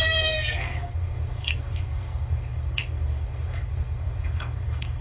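A kitten gives one short, high meow at the very start. A few faint, scattered clicks follow over a steady low hum.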